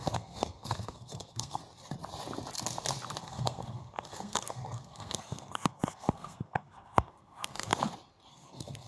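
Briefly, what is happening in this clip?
Plastic packing bag crinkling and rustling.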